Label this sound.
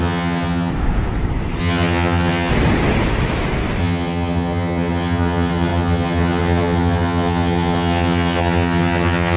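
ocean waves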